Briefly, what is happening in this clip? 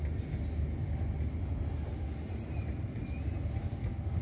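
Passenger train coaches passing close by, wheels rumbling and clacking over the rails.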